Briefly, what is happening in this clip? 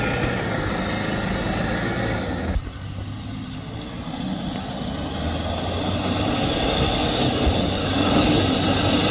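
Four-wheel-drive's engine pulling under load as it crawls up a rough dirt hill track, the revs rising and falling.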